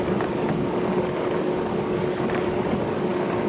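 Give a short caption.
Passenger ferry under way, heard inside its seating cabin: a steady drone of engines and ventilation, a constant hum with two fixed tones under an even rushing noise that never changes.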